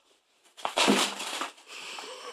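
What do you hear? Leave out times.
Scuffling and rustling of two cats playfighting on a fabric couch, with scattered light scratches and taps.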